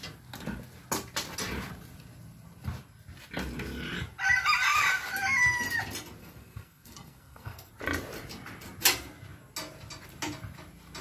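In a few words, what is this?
rooster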